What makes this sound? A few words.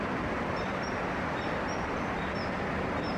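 bird chirps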